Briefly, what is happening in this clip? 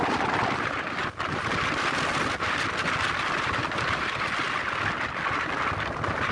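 Tropical-storm wind and heavy rain, a loud steady rush of wind-driven rain.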